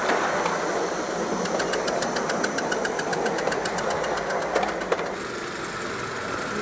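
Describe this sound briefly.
Miniature live-steam locomotive running by with a fast, even beat of exhaust chuffs.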